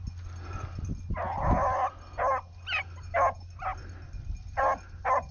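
Rabbit hounds baying as they run a rabbit's trail: one drawn-out bawl about a second in, then a string of short barks roughly every half second.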